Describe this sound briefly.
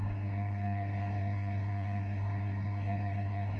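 Motorboat engine running steadily at towing speed, with the rush of the wake under the stern.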